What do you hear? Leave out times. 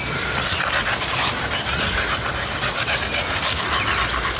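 Boxer dog panting quietly, close by.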